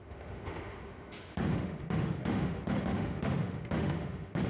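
Aerial firework shells bursting overhead: a quick series of about eight loud bangs starting about one and a half seconds in, each trailing off in a rumbling echo between the surrounding buildings.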